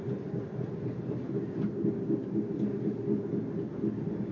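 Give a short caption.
Passenger train running at speed, heard from inside the carriage.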